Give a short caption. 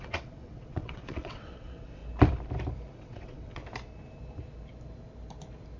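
Typing on a computer keyboard: a scattering of faint, separate key clicks.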